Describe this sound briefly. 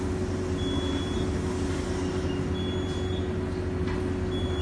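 Elevator car descending: a steady low rumble and hum of the car in motion.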